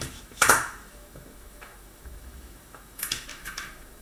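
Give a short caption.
Hand tools being picked up and handled on a wooden tabletop, wire strippers among them: scattered clicks and knocks over a steady room hiss.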